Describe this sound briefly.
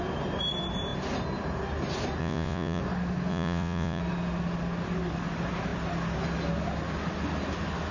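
Inside a moving tram: a steady rolling rumble and low motor hum.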